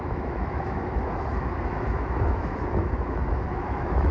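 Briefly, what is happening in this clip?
Steady noise of multi-lane freeway traffic, tyres and engines blending into one continuous rush with low rumbles that rise and fall.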